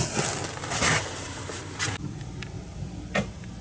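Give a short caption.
Handling noise: soft rustling and scraping of the handheld camera against a backpack and bedding.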